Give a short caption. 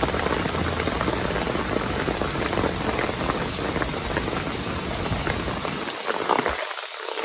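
Heavy downpour.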